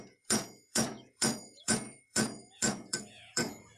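Hand hammer striking a steel shaft in a tractor's brake assembly, metal on metal: a steady run of about ten blows, roughly two a second, each with a short ring.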